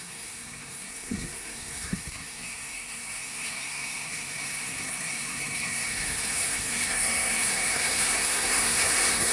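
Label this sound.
sprayer engine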